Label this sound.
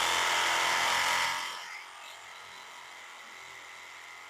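power tool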